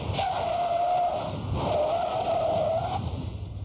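A car's tyres squealing on the road surface under hard braking, in two long, slightly wavering stretches with a short break about one and a half seconds in, over tyre and road rumble.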